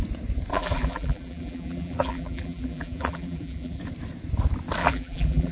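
Hands washing chili peppers in a plastic basin of water: small splashes and drips, a few sharper ones scattered through.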